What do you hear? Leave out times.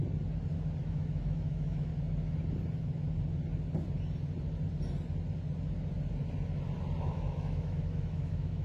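Diesel truck engine idling steadily, a low even hum that does not change.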